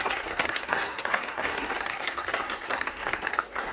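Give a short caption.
A crowd of seated guests applauding, dense steady clapping.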